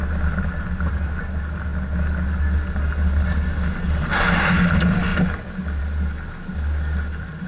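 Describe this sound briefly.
Low, steady hum of a car's engine and road noise picked up by a camera mounted on the car's side.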